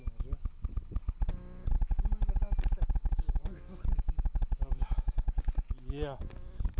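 Handling noise from a camera carried against jacket fabric: a rapid, rough rattle of rubbing and knocking on the microphone. Two short sliding pitched sounds come near the end.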